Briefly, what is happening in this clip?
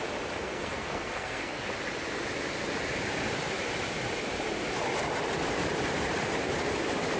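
Pacific Ocean surf breaking and washing over the boulders of a rock jetty.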